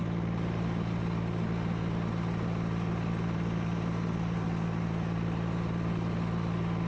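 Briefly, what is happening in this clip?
Farm tractor engine running at a steady working speed while pulling a hay mower through standing grass: a constant, unchanging engine note.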